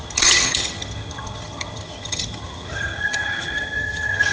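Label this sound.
screwdriver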